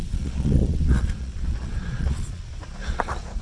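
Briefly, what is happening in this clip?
Footsteps on a gravel dirt trail.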